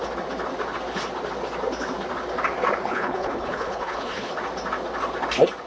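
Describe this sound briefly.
Restaurant kitchen background noise.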